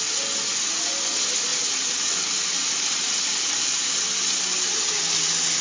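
Slices of homemade sucuk (Turkish spiced beef sausage) sizzling in a frying pan, cooking in the fat rendered from the mince with no oil added: a steady hiss.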